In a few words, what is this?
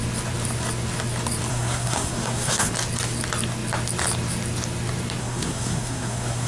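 marker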